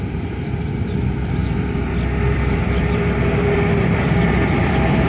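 Electric freight locomotive, BLS Cargo class 486 (a Bombardier TRAXX), hauling an empty rolling-highway train on approach: a rumble of the train on the track that grows steadily louder as it nears.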